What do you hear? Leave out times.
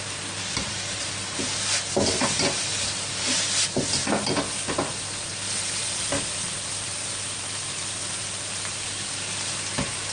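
Shredded cabbage and carrot sizzling in a hot wok, with a metal ladle scraping and knocking against the wok as the stir-fry is stirred.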